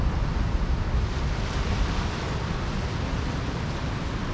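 Ocean surf washing onto a sandy beach: a steady hiss of small breaking waves, with low wind rumble on the microphone.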